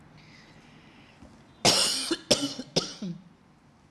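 A woman coughing: one loud cough just under two seconds in, followed by two shorter coughs.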